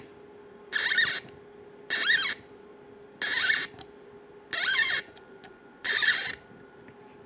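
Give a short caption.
Hand tap (M3 spiral-flute tap in a T-handle tap wrench) cutting threads into thin acrylic.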